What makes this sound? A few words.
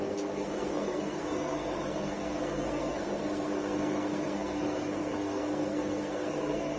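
washing machine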